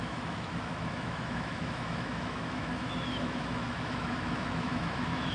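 Diesel locomotive of an approaching CSX freight train running, heard as a steady low drone that grows slowly louder as it nears.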